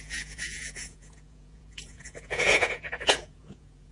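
A woman sniffling and breathing out in short, hissy puffs behind her hand as she weeps, with a brush and a sharp click from her hand and arm rubbing against the phone.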